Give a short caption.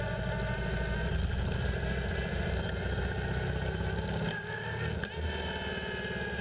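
BMW R 1150 GS's air/oil-cooled flat-twin boxer engine running as the bike rides along at low speed, rising and falling in pitch.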